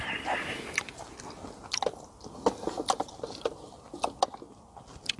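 A person chewing and biting food close to the microphone, with irregular crisp clicks and crunches.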